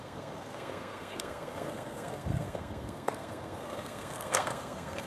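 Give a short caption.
Stunt scooter rolling on asphalt.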